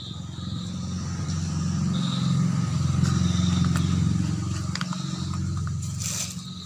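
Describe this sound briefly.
Hands pressing soil and handling a small plastic grow bag, making scraping and rustling sounds.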